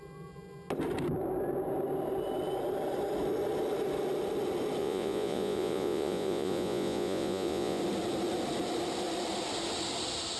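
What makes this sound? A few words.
rocket motor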